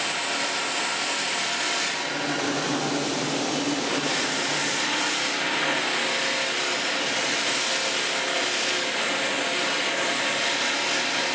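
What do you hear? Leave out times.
Steady, loud mechanical noise with a low hum.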